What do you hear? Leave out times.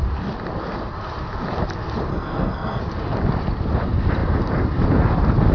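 Wind buffeting the microphone of a GoPro Hero 6 Black on a moving mountain bike, a steady rush with a deep rumble underneath.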